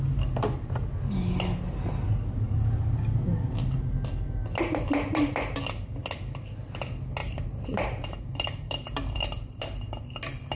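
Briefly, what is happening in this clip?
Metal spoon scraping thick brownie batter out of a plastic mixing bowl into an aluminium baking pan.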